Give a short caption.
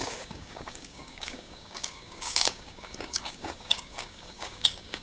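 Close-miked eating sounds of two people chewing mouthfuls of chicken curry and rice, with irregular wet smacks and sharp clicks, and fingers mixing rice on metal plates.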